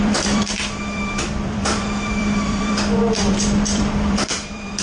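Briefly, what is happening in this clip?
Arc welding on a steel mower deck.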